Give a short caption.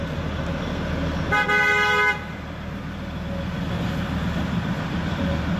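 NDM6 narrow-gauge diesel locomotive of the Darjeeling toy train approaching with its engine running steadily.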